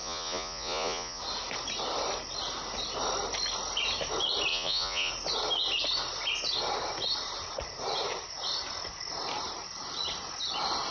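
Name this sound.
footsteps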